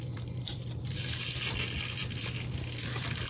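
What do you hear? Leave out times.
1994 Pacific Crown Collection baseball cards, stuck together with age, being slid and peeled apart by hand.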